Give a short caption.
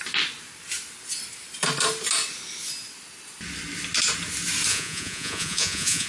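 Scattered metallic clinks, taps and scrapes of a Honda EM400 generator's metal case panels and screws being fitted back together by hand and with a screwdriver.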